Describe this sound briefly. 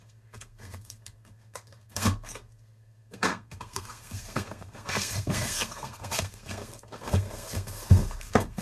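A cardboard shipping case being opened by hand: packing tape tearing and cardboard flaps rustling and scraping.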